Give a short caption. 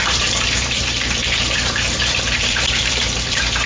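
Chicken wings deep-frying in hot oil, a steady sizzle dotted with small crackles.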